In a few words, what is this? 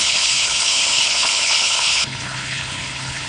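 frying food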